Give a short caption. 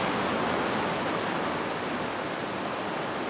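Mountain stream rushing steadily.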